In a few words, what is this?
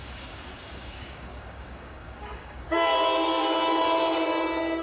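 train horn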